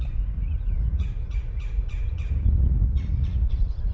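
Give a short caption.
Birds calling in repeated runs of short, harsh calls, over a loud, steady low rumble.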